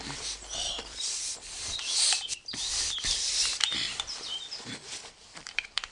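Irregular scraping and rubbing as a man struggles to force the crown cap off a glass beer bottle with his bare hands, his leather jacket sleeves rubbing and creaking, with small clicks of metal on glass; the loudest scrape comes near the end.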